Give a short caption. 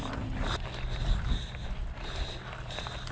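Hardtail mountain bike being ridden on dirt single track: low wind rumble on the microphone and tyre noise, with frequent short clicks and rattles from the bike over the rough ground.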